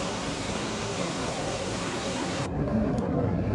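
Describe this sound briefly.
Steady, loud rail noise. First comes the hissing rumble of a large station platform.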